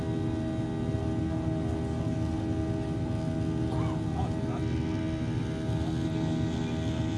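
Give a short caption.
Jet airliner cabin noise in flight: a steady engine drone with many held tones over a rushing bed.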